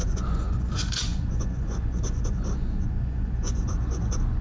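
Steel nib of a Lamy Safari fountain pen scratching across thin Tomoe River paper as words are handwritten, in quick little strokes with the strongest about a second in.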